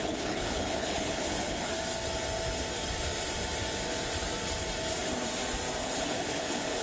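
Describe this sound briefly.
Steady whine and rush of a running jet turbine, with two held tones.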